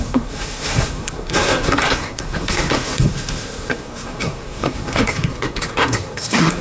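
Kittens scrambling on a wooden cat bed and its ladder: scattered light knocks, taps and scuffs of paws and claws on wood, with one louder thump about six and a half seconds in.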